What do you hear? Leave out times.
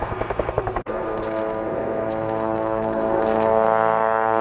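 Low-flying military helicopters: a fast rotor beat.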